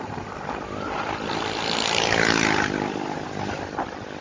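Motorcycle engine running on the move, with steady road and wind noise; about one and a half seconds in, an engine tone climbs in pitch, then fades out about three seconds in.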